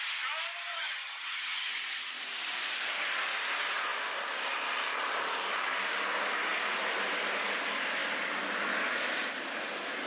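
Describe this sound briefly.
Engines of a field of hobby stock race cars running hard on a dirt oval, blending into one loud, steady drone.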